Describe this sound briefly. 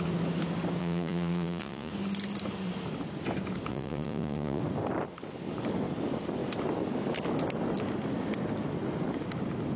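An off-road 4x4 driving over a rough sand track, heard from the vehicle: a steady engine hum with tyre and wind noise, and a few sudden jolts.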